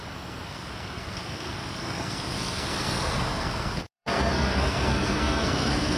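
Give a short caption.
Steady low rumble of road traffic. After a sudden cut, a louder steady drone with a low hum holding a few steady tones.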